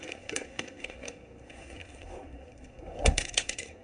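Paper-and-foil coffee bag crinkling and rustling as it is handled, with small clicks. About three seconds in comes a sharp thump and a quick run of clicks as whole coffee beans begin to tip out of the bag into a cup.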